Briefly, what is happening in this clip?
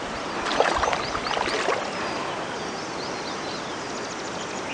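Steady rush of a wide river flowing past.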